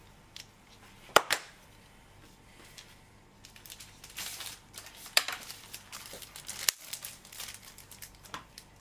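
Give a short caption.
Sharp plastic clicks and knocks from handling screw caps, 50 ml centrifuge tubes in a wire rack and a serological pipette, over a steady low hum.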